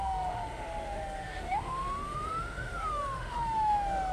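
Fire truck sirens wailing: two sirens slightly out of step, each rising over about a second and falling slowly over the next two to three, over a low rumble.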